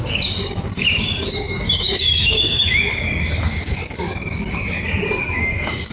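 Wild songbirds singing: a run of quick whistled and chirping notes, many gliding down in pitch, busiest around the middle, over a low steady background rumble.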